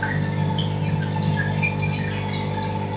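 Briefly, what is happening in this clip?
Aquarium pump humming steadily.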